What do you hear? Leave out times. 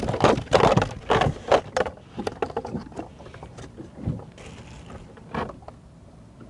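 Handling noise of a trotline being paid out by hand from a foam cooler.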